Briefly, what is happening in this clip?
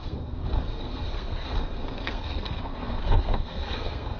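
Wind rushing over a skier's body-worn camera microphone during a fast descent, with the scrape of skis turning on hard, slick snow coming through in uneven surges.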